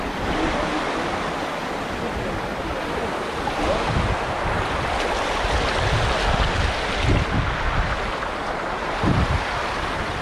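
Shallow mountain stream rushing over stones, a steady hiss of water, with wind buffeting the microphone in low rumbles from about the middle and again near the end.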